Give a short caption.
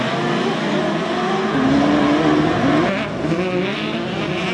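A pack of autocross buggies racing on a dirt track, several engines revving at once, their pitches rising and falling and overlapping.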